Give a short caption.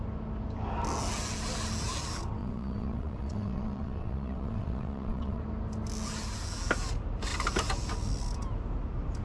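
Fishing reel being cranked with a small skate on the line, its gears clicking, over a steady low hum. Five short bursts of hiss come and go.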